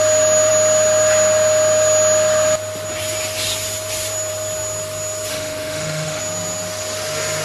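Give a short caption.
Vacuum cleaner running steadily with a constant whine over a low hum.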